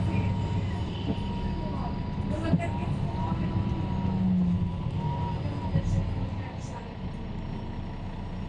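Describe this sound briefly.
Interior sound of a Mercedes-Benz Citaro C2 K city bus on the move, its OM936 six-cylinder diesel and automatic gearbox running.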